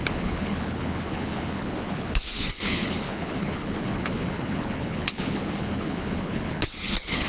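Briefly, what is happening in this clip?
Torque wrench tightening engine cylinder head bolts.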